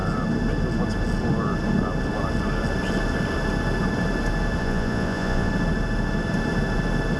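Cockpit noise of a single-engine light aircraft on its landing rollout: the engine at idle with a steady low drone and a thin steady whine above it.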